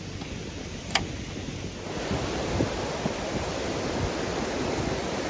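Gulf surf breaking and washing up the beach, with wind buffeting the microphone. Before the surf comes in about one and a half seconds in, there is only wind noise with two sharp clicks.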